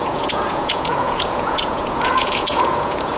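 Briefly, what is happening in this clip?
Close-up eating sounds of a man chewing and gnawing stewed beef off beef spine bones.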